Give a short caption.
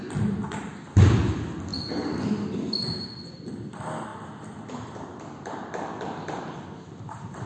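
Table tennis ball clicking off bats and table during play.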